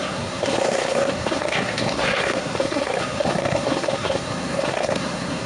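Makeup brush rubbing back and forth over the eyelid to blend black eyeshadow into the crease: about seven short, grainy rubbing strokes in an even rhythm starting about half a second in, with a couple of sharper scratches in the middle.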